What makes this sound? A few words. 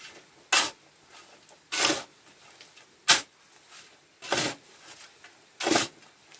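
hand tool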